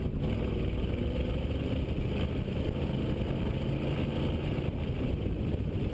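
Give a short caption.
Rally car's engine running hard over a dirt course, its note rising and falling as the car speeds up and slows.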